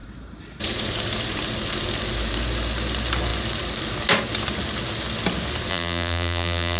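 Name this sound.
frying pan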